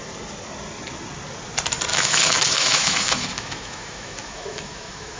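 Paper leaflet rustling and crinkling as it is handled, one burst of about a second and a half in the middle.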